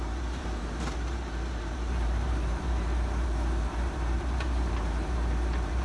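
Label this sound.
hum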